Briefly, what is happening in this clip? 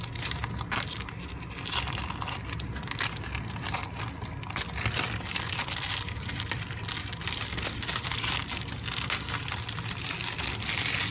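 Plastic shrink-wrap being cut and peeled off a photo frame.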